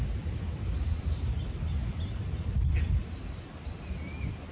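Outdoor ambience: a steady low rumble that swells briefly about three seconds in, with faint, scattered bird chirps over it.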